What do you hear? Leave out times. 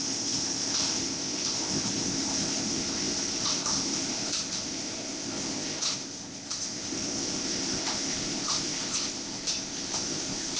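Pumpkin and mushrooms stir-frying in oil in a pan, with a steady sizzle.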